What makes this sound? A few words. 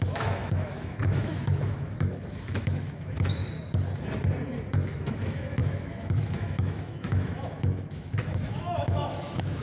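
basketball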